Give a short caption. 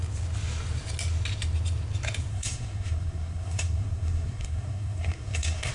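Gift wrapping by hand, close up: wrapping paper crinkling and rustling.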